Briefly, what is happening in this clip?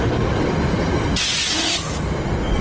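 New Jersey Transit commuter train pulling into the station and slowing to a stop.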